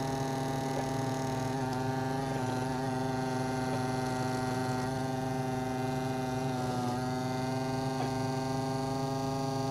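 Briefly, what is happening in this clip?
Steady low electrical hum with an even series of overtones, unchanging in level.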